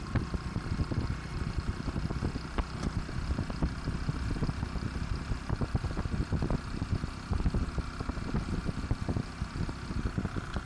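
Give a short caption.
Small motorcycle engine running while riding, with heavy wind buffeting the microphone.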